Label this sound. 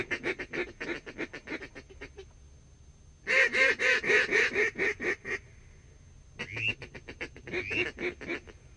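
duck call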